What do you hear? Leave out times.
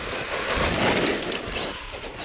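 Electric 1/5-scale RC monster truck (ARRMA Kraton 8S, Hobbywing Max5 ESC and 5687 brushless motor) driving hard over loose dirt and gravel, surging in repeated bursts as the throttle is worked, with tyres churning the ground and short knocks from bumps.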